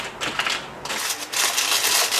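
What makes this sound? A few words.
plastic packet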